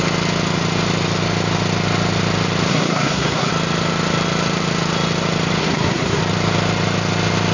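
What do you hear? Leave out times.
An engine running steadily at an even speed.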